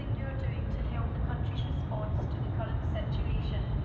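Station public-address announcement over a steady low rumble as a TransPennine Express Class 397 Nova 2 electric train runs slowly in along the platform.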